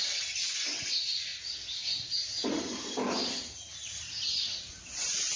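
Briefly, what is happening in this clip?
House sparrows chirping, many short high chirps in quick runs.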